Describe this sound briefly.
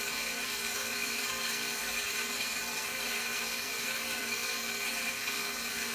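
Steady whir of a film projector motor running, an even mechanical hum with several fixed tones that does not change.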